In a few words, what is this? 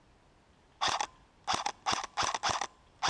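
airsoft gun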